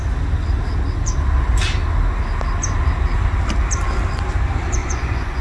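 Outdoor ambience: faint high chirping, some of it repeating evenly several times a second, over a low steady rumble, with a few soft clicks.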